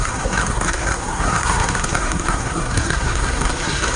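Steady low rumble of a moving car's engine and road noise, picked up inside the cabin by a dashcam, with scattered short clicks and rattles.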